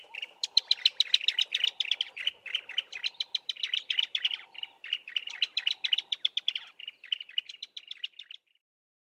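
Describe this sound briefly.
A pair of bar-throated apalises singing a duet.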